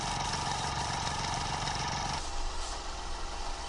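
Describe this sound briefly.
Small tankless airbrush compressor running with a steady hum, heard close up. Its owner judges it quiet enough for indoor use.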